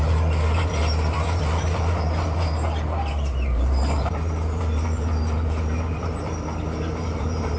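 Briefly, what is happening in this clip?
Komatsu crawler bulldozer's diesel engine running steadily under load, with the clatter of its steel tracks and blade as it pushes a pile of broken stone.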